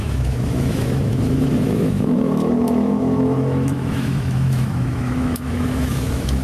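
Steady low engine rumble, its pitch shifting up and down a little around the middle.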